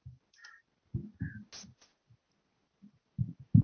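Scattered soft low thumps and a few short clicks on an open call line, with one brief hiss about two seconds in and a cluster of louder thumps near the end.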